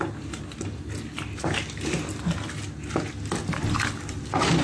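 Wooden spoon stirring a simmering rice and minced-meat mixture in a stainless steel pot: soft wet stirring with irregular light clicks and scrapes of the spoon against the pot, a little louder about four and a half seconds in.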